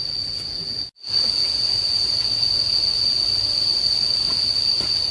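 Insects trilling in one steady, high, unbroken note, the sound cutting out for a moment about half a second in.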